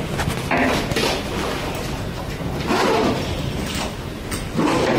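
A black fabric bag being handled and packed: a sharp knock just under a second in, then short rustling scuffs about three seconds in and again near the end.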